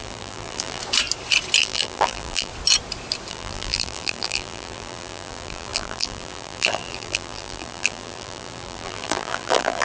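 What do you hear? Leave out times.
Saw chain being handled and taken apart by hand: scattered, irregular small metallic clicks and clinks of the links and tools, with a few sharper ticks and short clusters.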